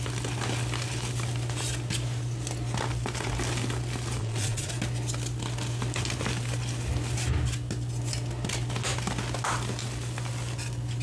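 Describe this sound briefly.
Hands squeezing and crushing loose gym chalk powder, giving soft crunches and many short crackles.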